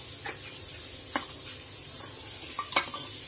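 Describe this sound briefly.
Kitchen sounds.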